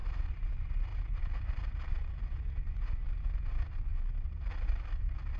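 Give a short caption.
Steady cabin noise of a Nissan Navara ute cruising on a sealed road, heard from inside the cab: a constant low rumble of engine and tyres with an even hiss of road and wind noise over it.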